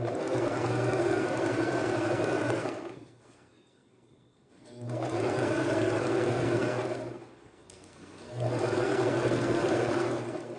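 Singer Start 1306 domestic sewing machine stitching in three runs of two to three seconds each, each run building up and tailing off, with short pauses between them.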